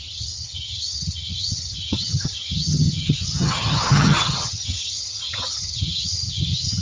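Outdoor insect chorus, a high buzz pulsing about twice a second. Under it are low rumbles and thumps from the handheld microphone, with a brief louder rustle about four seconds in.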